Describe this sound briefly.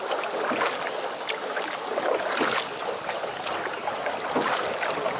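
Water splashing and lapping around a small rowboat as it is rowed, with irregular light splashes and drips from the oars.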